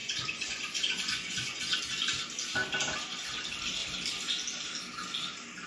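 Red wine pouring from a glass bottle into a glass decanter: a faint, continuous liquid trickle and splash.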